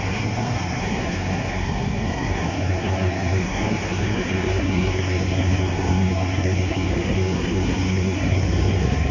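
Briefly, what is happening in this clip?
Steady low rumble of heavy construction machinery running, with a faint steady engine hum over it.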